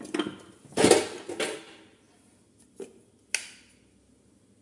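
Kitchen clatter of spice containers and utensils: a few short knocks and clinks, the loudest about a second in, as spices are added to a marinade.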